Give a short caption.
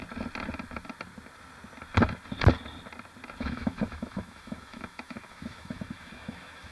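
Mountain bike rattling and knocking as it is ridden over rough ground.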